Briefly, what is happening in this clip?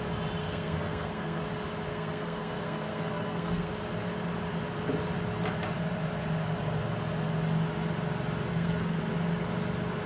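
Cooling fan of a Universal UPA6500DP power amplifier running steadily, a continuous whirr with a faint hum. A few sharp clicks break in.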